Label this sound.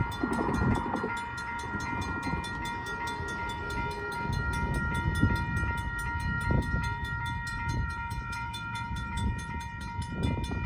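crossing bell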